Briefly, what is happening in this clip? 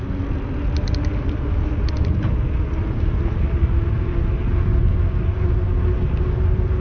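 Wind rushing over the microphone and tyre noise while riding a mountain bike, with a steady hum underneath.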